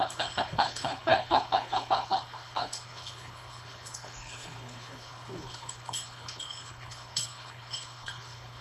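A woman laughing loudly in a quick run of "ha-ha-ha" for about three seconds. After that come a few light clicks of chopsticks against small bowls over a steady low hum.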